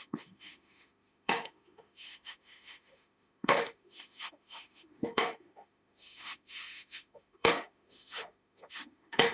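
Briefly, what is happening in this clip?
Wooden weaving sticks clicking against one another as they are pulled up out of the woven yarn and handled in a bunch.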